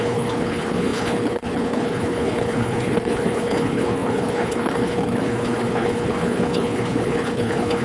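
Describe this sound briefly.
Steady machinery hum holding one constant mid-pitched tone, with a few faint, irregular metallic ticks from a spanner working the flange bolts of a filter-drier shell.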